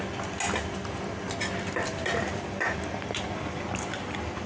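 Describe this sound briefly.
A handful of light, sharp clicks and taps of fingers and torn roti against stainless steel plates while eating egg bhurji by hand.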